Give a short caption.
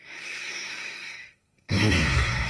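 A man's heavy breathing.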